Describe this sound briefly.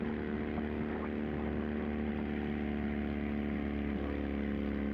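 Stock garden tractor engine pulling a stoneboat under load.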